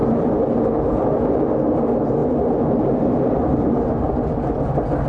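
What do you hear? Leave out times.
Electric tram running along its track, heard from inside the driver's cab: a steady motor hum over wheel-on-rail noise with faint clicks.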